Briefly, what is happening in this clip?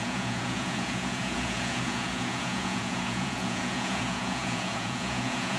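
Turboprop engines of a Dash 8 airliner running steadily at close range, a loud even propeller drone with a low steady hum that does not rise or fall.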